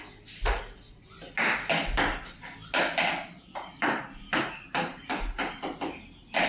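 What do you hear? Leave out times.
Table tennis ball clicking off a rubber-faced paddle and bouncing on the table, shot after shot, as balls are served one after another in multi-ball practice.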